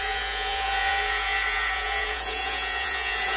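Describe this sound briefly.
Porter-Cable bench grinder running with its wheel grinding the steel edge of a lawn mower blade, a steady gritty rasp over the motor's hum as the blade is sharpened.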